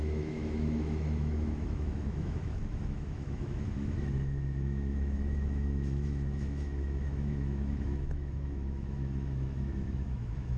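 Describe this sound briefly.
Motorcycle engine running steadily at road speed, heard from the bike.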